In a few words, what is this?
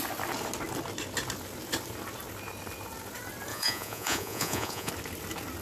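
frying oil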